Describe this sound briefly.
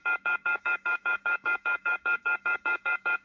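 US telephone off-hook warning tone (receiver off-hook howler): a loud, harsh chord of several high tones beeping on and off rapidly and evenly, with no pause. It signals that a handset has been left off the hook.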